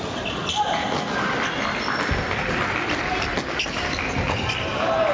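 Badminton rallies on several courts at once: sharp racket hits on shuttlecocks and shoe squeaks on the court floor, over background voices in a large sports hall.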